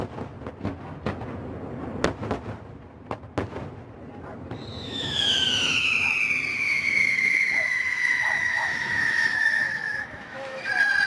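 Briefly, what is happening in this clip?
Fireworks display: scattered bangs of bursting shells.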